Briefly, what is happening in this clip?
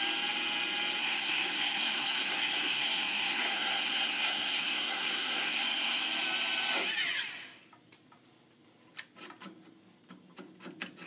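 Milwaukee electric drill core-drilling out a valve guide bore in a cast-iron big-block Chevy cylinder head, the step before fitting K-Line guide liners.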